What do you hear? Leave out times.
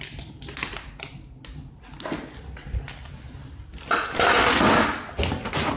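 Clear plastic wrapping crinkling and rustling as hands pull and grab at it, in irregular bursts.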